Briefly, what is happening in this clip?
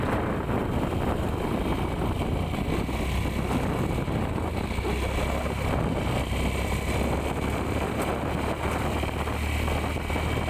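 A small engine running steadily under heavy wind noise on the microphone.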